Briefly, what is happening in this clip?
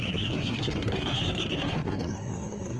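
Speedboat running fast over the water, with heavy wind buffeting the microphone and a steady rushing noise from the engine and hull.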